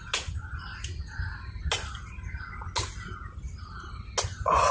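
Four sharp lip-smacking kisses, about a second apart, planted on a freshly caught giant snakehead (toman), followed near the end by a short breathy rush.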